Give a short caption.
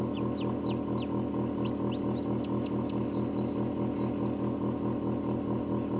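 Forced-air incubator humming loudly and steadily, with newly hatched chicks peeping in several short runs of quick high notes.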